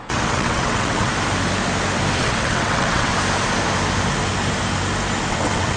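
A loud, steady rushing noise with a low hum beneath it. It starts suddenly about a third of half a second in and holds without change.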